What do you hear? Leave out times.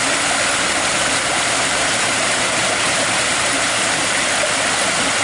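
Creek water running and splashing over small rock ledges in a steady rush.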